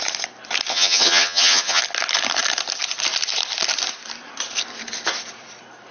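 Foil trading-card pack wrapper being torn open and crinkled by hand: dense crackling for about four seconds, dying away about four and a half seconds in.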